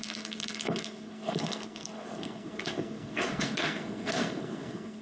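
A small rattle-filled toy mouse clattering and rattling in short bursts of clicks and taps as it is thrown and batted about, the sharpest tap about half a second in, over a faint steady hum.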